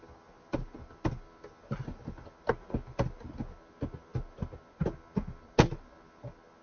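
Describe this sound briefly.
Computer keyboard typing: scattered keystrokes in uneven runs with short pauses between them, a few strikes sharper than the rest.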